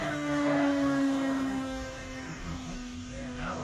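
The E-flite Pitts S-1S 850mm RC biplane's electric motor and propeller whine with one steady tone as the plane passes overhead. The whine is loudest about a second in, then fades slowly and drops slightly in pitch. A voice speaks briefly near the end.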